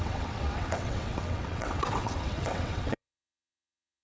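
A tennis ball struck once by a racquet on a serve, a single sharp pock about two seconds in, over a steady low outdoor rumble. The sound cuts off suddenly about a second later.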